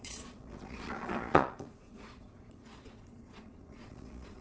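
Mouth noises of someone chewing a sardine on a cracker, with one sharp click about one and a half seconds in.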